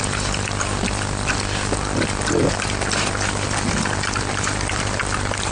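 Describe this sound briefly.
Young pigs feeding.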